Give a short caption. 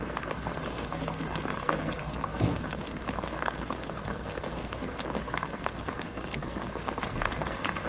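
Shrimp broth boiling hard in a frying pan: a steady bubbling hiss full of small pops.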